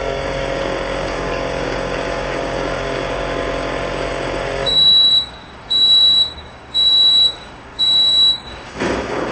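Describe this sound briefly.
IMONS Mini capsule espresso maker: a single beep.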